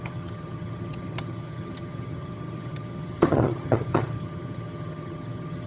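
Light plastic clicks from a Bakutech Killer Volca Bakugan figure as its parts are snapped open and shut by hand: a few single clicks, then a short cluster of clicks about three and a half seconds in, over a faint steady hum.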